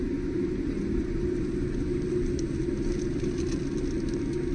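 Jet airliner's engines and rumble heard from inside the passenger cabin while taxiing: a steady low hum over a constant rumble.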